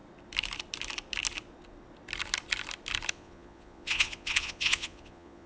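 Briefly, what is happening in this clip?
Typing on a Frog by Geonworks mechanical keyboard with an aluminium plate and vintage Cherry MX Black linear switches (lubed stems): eight short runs of keystrokes with brief pauses between them, the last run the longest and fullest.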